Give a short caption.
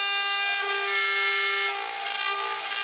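The 1.5 kW spindle of a JCUT 1212A CNC router engraving letters into a wood board: a steady high whine with the rasp of the cutting bit, its tone shifting several times as it cuts.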